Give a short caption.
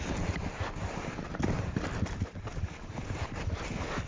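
Electric mountain bike riding downhill over a snowy, rutted trail: wind buffeting the microphone, with the tyres rumbling and the bike rattling and knocking over the bumps.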